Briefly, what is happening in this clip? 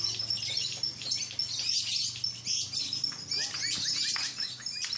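Lovebirds chattering: a dense, unbroken stream of rapid, high-pitched chirps.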